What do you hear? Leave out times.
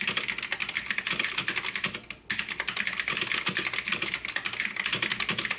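Fast typing on an Ajazz AK33 mechanical keyboard with clicky blue switches: a rapid, continuous clatter of crisp keystrokes.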